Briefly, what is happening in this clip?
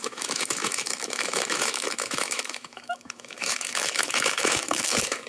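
Clear cellophane wrapping crinkling and tearing as it is pulled off a small container, in two bursts of crackling with a short lull between.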